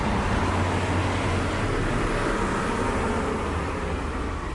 Nikoloyamskaya Ulitsa, Moskva, Russia - cold II